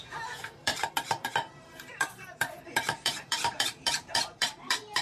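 A utensil scraping and knocking against the inside of a stainless steel saucepan while thick pastry cream is emptied out of it: a quick, uneven run of sharp metallic clinks, a few a second, stopping about four and a half seconds in.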